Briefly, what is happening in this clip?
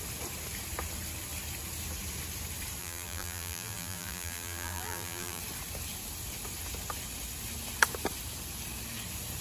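Steady rushing of a small waterfall.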